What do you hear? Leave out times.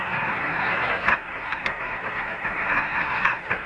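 Steady, thin hiss of radio static on an open Apollo 11 space-to-ground communication channel, broken by a few sharp clicks.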